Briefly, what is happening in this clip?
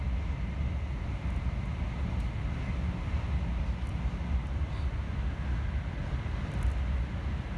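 Steady low rumble of a 700 series Rail Star Shinkansen train running, heard inside the passenger car while it passes through a tunnel.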